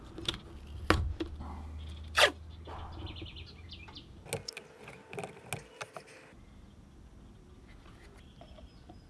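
Blue masking tape being pressed and rubbed down by hand on a wooden surface: sharp crackles and taps, the loudest about two and a half seconds in, coming thick and fast until about six and a half seconds in. After that it is quieter, with faint short chirps in the background.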